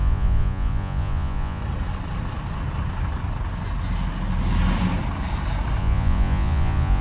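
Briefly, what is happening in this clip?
Bus engines idling with a steady low rumble.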